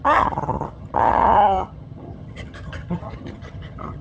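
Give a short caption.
A Keeshond and a Boston Terrier vocalizing as they play-wrestle.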